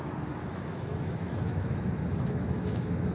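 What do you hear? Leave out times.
Steady low rumble of a river boat's engine running under way, with water and wind noise, heard from on board.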